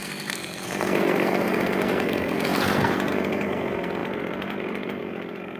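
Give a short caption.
Stihl MS 362 C two-stroke chainsaw revved from idle to full throttle in two bursts.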